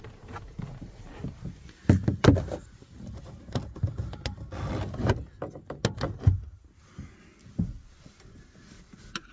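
A string of irregular knocks, clicks and rustles from hard plastic dash trim and a wiring connector being handled, with a flat screwdriver prying at the connector's locking clip near the end.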